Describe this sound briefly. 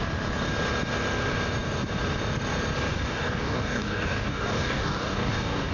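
ATV engine running at road speed.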